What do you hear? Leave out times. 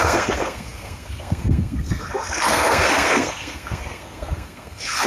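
Sea waves washing onto a shore.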